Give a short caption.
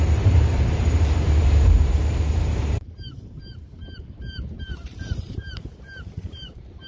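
Passenger ferry running, heard from inside its cabin: a loud, steady low rumble with the rush of water and engine noise.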